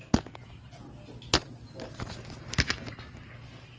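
Three sharp knocks about a second apart, the last a quick double, over a faint steady low hum.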